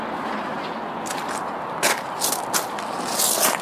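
Footsteps on gravel: a handful of short, irregular crunching steps starting about a second in, over a steady background hiss.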